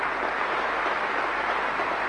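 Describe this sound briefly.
A large audience applauding.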